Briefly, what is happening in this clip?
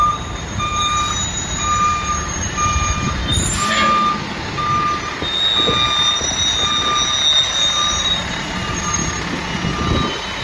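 Fire rescue truck's reversing alarm beeping at an even pace as the truck backs up, over the low rumble of its engine.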